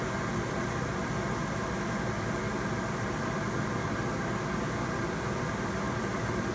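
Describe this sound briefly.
Steady mechanical drone of a CO2 laser cutter at work: its exhaust blower, water chiller and air-assist compressor running together, unchanging, as the laser head cuts through a thick wooden board.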